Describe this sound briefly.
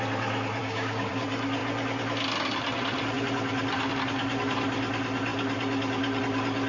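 Mercury 135 Optimax outboard, a two-stroke V6 with direct fuel injection, idling steadily.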